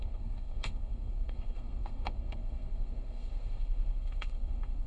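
Sharp clicks of dashboard switches being pressed: one loud click about a second in, then a few fainter ones in the middle and near the end, over a steady low hum.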